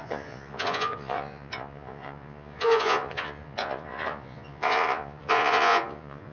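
Ratchet tie-down being cranked to tighten a strap securing a car on a car-hauler trailer: five or so short ratcheting strokes, a second or two apart.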